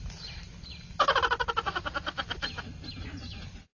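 Birds chirping, and from about a second in a fast rattling series of sharp clicks, about ten a second, that starts loud and slowly fades. It cuts off suddenly just before the end.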